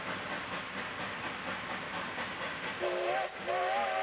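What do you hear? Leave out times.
K-36 2-8-2 narrow-gauge steam locomotive working hard upgrade with a heavy tonnage train, heard from inside the cab: a steady, rhythmic exhaust beat with hiss.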